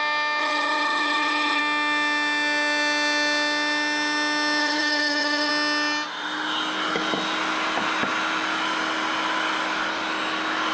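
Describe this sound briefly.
A high-speed woodworking power tool whines steadily at full speed.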